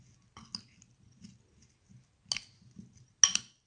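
A metal spoon stirring black olives coated in oil and spices in a ceramic bowl, clinking against the side of the bowl a few times. The loudest clinks come near the end.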